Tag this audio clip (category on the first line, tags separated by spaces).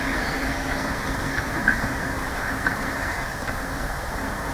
Soundscapes > Nature
modified-soundscape natural-soundscape alice-holt-forest artistic-intervention data-to-sound field-recording nature weather-data Dendrophone sound-installation raspberry-pi phenological-recording soundscape